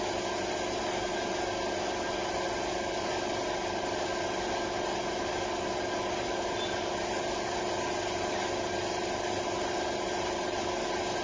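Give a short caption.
Compressed-air paint spray gun hissing as a coat of paint goes onto wooden wardrobe panels.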